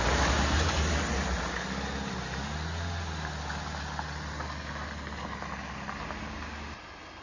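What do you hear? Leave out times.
A Citroën Berlingo van's engine running as it pushes through a flooded ford, with water rushing around it; this cuts off suddenly.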